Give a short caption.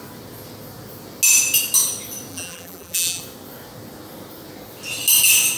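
Several sharp clinks, each with a brief ringing tone.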